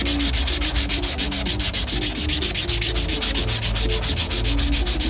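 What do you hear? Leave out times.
A wooden knife handle being sanded by hand, with rapid back-and-forth strokes.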